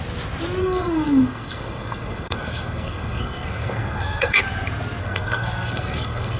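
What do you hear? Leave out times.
Small birds chirping repeatedly with short high chirps over a steady low hum.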